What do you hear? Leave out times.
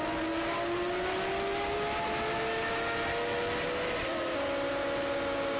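Fan-made emergency alert (EAS) alarm, deliberately distorted to be as loud as possible. Several siren tones slowly rise and fall together over a harsh wall of noise, at full volume.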